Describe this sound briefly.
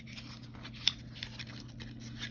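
Lipsticks being unboxed by hand: paperboard boxes rustling and scraping as they are opened and the cases slid out, with sharp clicks and taps as the lipstick cases are set down on the table. A steady low hum runs underneath.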